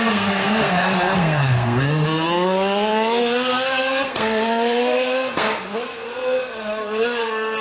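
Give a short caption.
Renault Clio R3 rally car's 2.0-litre four-cylinder engine.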